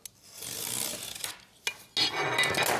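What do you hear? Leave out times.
A hand tool scraping along cardboard against a metal ruler, scoring it for a fold.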